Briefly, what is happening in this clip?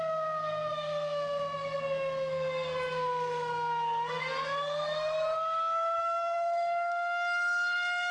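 Federal Signal 2001-SRN rotating electromechanical warning siren sounding the attack signal.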